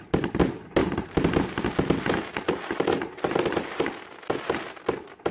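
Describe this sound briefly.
Fireworks display.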